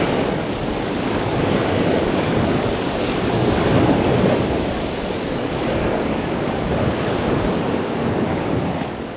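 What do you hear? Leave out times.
Ocean waves breaking and washing in.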